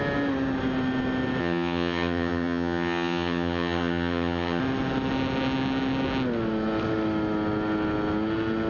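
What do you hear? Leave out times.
Radio-controlled scale de Havilland Tiger Moth model's motor and propeller, heard from on board, running steadily on part throttle through a landing approach.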